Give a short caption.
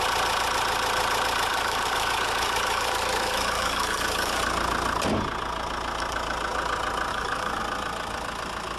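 Fiat Doblo 1.9 JTD Multijet four-cylinder turbodiesel idling steadily.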